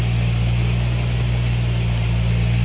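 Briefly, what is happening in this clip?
A steady low mechanical hum.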